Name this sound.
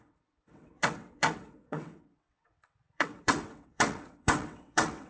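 hammer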